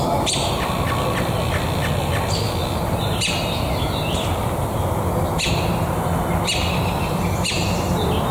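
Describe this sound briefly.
American robin giving short, sharp chirps with its bill full of damselflies. The chirps come irregularly, many in a row, sometimes in quick runs.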